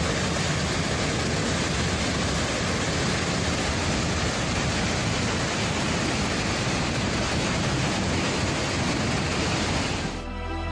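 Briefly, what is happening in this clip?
Steinsdalsfossen, a 50-metre waterfall, heard at close range: a loud, steady rush of falling water crashing onto the rocks below.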